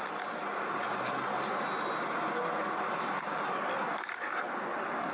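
Steady outdoor vehicle and traffic noise, with a short burst of sharp clicks and rattles about four seconds in.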